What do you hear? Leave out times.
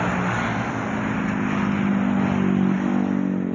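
Busy highway traffic: large intercity coach buses and motorcycles passing close by, a continuous mix of engine noise and tyre roar. Several times a vehicle's engine note slides in pitch as it goes by.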